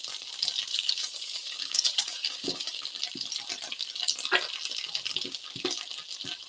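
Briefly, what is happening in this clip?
Chopped onions and green peppers frying in oil in a pan: a steady sizzle with many small scattered pops as tomato sauce is poured over them.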